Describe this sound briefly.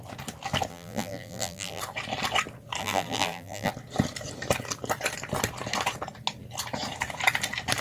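Dog eating soft, wet food from a plastic tub: fast, continuous wet smacking, slurping and chewing.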